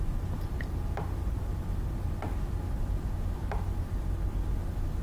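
Three sharp computer mouse clicks about a second and a quarter apart, over a low steady hum.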